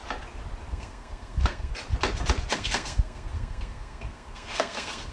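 A knife cutting through a foil-wrapped rack of cooked baby back ribs on a tray: irregular crinkles of aluminium foil and knocks of the blade against the bones and tray, busiest about one and a half to three seconds in.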